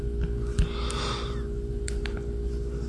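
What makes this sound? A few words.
hum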